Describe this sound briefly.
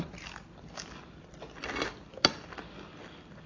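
Close mouth sounds of chewing and crunching fried food, with scattered small crunches and clicks.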